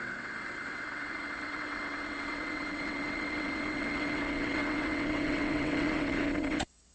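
Steady background hum and hiss (room tone) with a faint steady whine, cut off abruptly by a click near the end.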